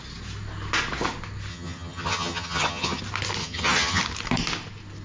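Plastic food packet, a cheese bag, crinkling and crackling in irregular bursts as it is handled, the loudest about three and a half seconds in, over a steady low hum.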